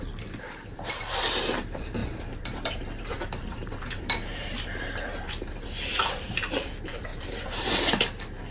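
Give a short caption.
Chopsticks clicking and scraping against porcelain bowls while rice and braised pig trotters are eaten, mixed with chewing and mouth noises.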